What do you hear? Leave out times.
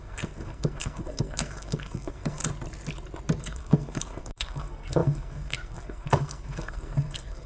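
Close-miked mouth sounds of eating rice and egg curry by hand: chewing, lip smacks and small wet clicks throughout. A few louder wet sounds stand out.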